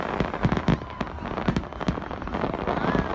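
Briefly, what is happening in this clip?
Fireworks going off: a dense, continuous run of sharp bangs and crackling.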